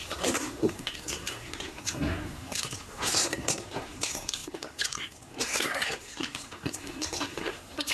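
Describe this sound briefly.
Close, wet eating sounds: chewing and lip-smacking on soft swallow dough dipped in slimy, oily soup, mixed with squelches as the fingers work the dough and soup. A dense run of quick smacks and clicks.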